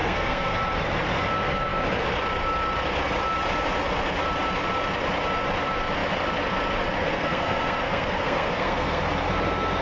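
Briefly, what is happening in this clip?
Semi truck's reversing alarm beeping steadily over the truck's engine running as it backs up.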